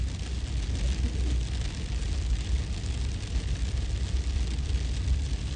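Continuous hail-and-wind storm noise: a deep, steady wind rumble under an even hiss of hail.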